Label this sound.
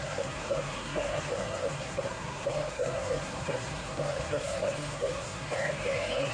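animal call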